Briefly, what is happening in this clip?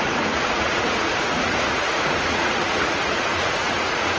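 Steady rain, an even wash of hiss that holds at the same level throughout.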